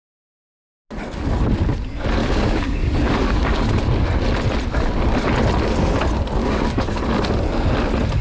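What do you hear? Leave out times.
Wind rushing over the camera microphone with rumbling tyre and trail noise as a mountain bike descends a downhill trail at speed.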